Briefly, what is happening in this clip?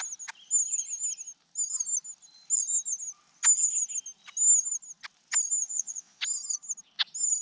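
Cuckoo chick begging for food.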